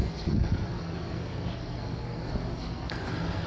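A steady low mechanical hum, with a short rush of noise just after the start and a faint click about three seconds in.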